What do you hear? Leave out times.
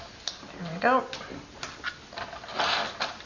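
Cardstock papercraft pieces being handled and adjusted by hand: rustling with many light clicks and taps, and a few short rising squeaks as paper surfaces rub.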